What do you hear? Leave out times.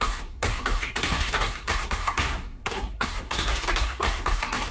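Aluminium tube-closing machine at work, with rapid mechanical clicks and clacks as tubes are handled and clamped.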